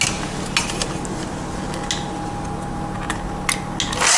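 Braun electric hand blender with a whisk attachment running steadily, whipping sour-cream cream in a stainless steel pot, with scattered clicks of the whisk against the pot. A loud rush of noise comes in the last half-second.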